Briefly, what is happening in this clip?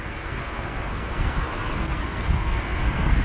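Wind rushing over a bike-mounted action camera's microphone while riding, mixed with traffic rumble; the roar grows slowly louder.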